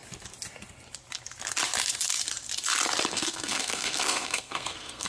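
The foil wrapper of a Yu-Gi-Oh! booster pack being torn open and crinkled in the hands: a run of rustling crinkles and tearing that starts about two seconds in.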